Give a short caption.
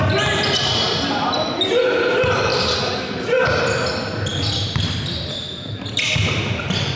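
Basketball game sounds in a gymnasium: the ball bouncing on the hardwood floor amid players' voices calling out, echoing in the large hall.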